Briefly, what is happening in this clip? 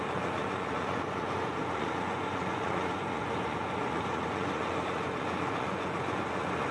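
Mack dump truck's diesel engine idling steadily.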